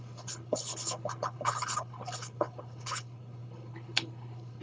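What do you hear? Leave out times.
Marker pen writing a name on a cardboard box: a quick run of short scratching strokes, with a sharp click shortly before and another after. A steady low hum runs underneath.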